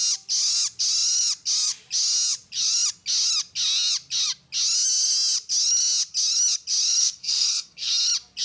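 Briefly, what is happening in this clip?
Juvenile long-tailed shrike (cendet) giving its begging call (loloan).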